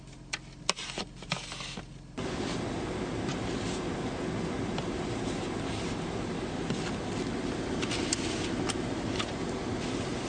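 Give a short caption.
Car heard from inside the cabin, its engine idling with a low steady hum, while an ice scraper scrapes and knocks snow and ice off the windshield in short sharp strokes.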